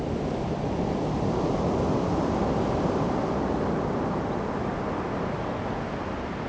泰和, 太麻里鄉台東縣 - Sound of the waves
At the beach, Sound of the waves
Zoom H2n MS+XY